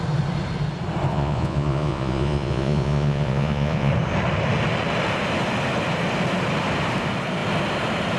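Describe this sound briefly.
Northrop F-5E Tiger II fighter jets taking off, their turbojet engines running at takeoff power as a steady, loud noise.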